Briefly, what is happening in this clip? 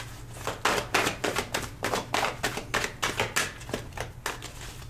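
A deck of tarot cards shuffled in the hands.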